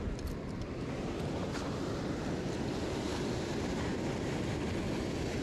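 Ocean surf washing ashore, a steady rushing that swells a little midway, with a few faint clicks.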